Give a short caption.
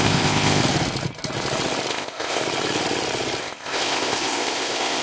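A-1 longarm quilting machine stitching freehand, the needle running fast and evenly, its speed and pitch rising and falling and breaking off briefly many times.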